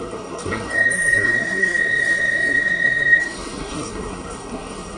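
Docklands Light Railway train standing with its doors open: a knock, then a single steady high warning tone lasting about two and a half seconds, the doors-closing signal before departure, over the low hum of the train.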